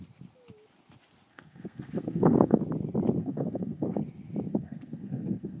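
A person's voice talking indistinctly, starting about one and a half seconds in after a mostly quiet start.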